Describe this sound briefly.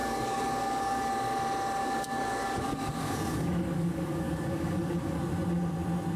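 Gas furnace starting up: a steady motor whine while the igniter glows.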